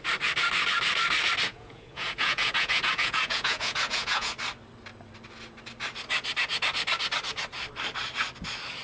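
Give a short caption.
A plastic model-kit wall section being hand-sanded flat on a sheet of sandpaper: three runs of quick back-and-forth scraping strokes with short pauses between them.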